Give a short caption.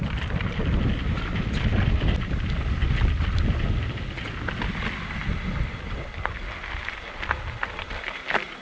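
Mountain bike rolling down a rocky dirt singletrack: the tyres crunch over stones and the bike rattles and clacks, under a low wind rumble on the microphone.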